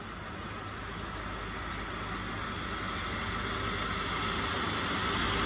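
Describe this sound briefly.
Class 43 HST diesel power car of Network Rail's yellow New Measurement Train approaching at speed.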